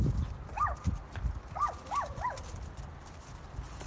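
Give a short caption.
A dog whining: short high whimpers that rise and fall in pitch, coming singly or two or three close together, over low rustling and knocking.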